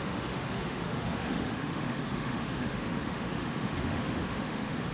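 Steady, even machine noise from a running PET bottle blow-molding machine.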